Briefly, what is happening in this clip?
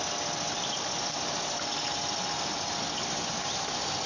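Steady outdoor background ambience: an even hiss with a faint, steady high-pitched hum running under it and no distinct events.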